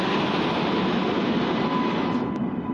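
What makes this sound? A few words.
electric locomotive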